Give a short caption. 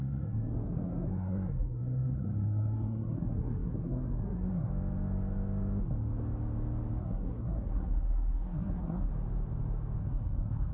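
Porsche 718 Boxster's turbocharged flat-four engine accelerating hard from a standstill.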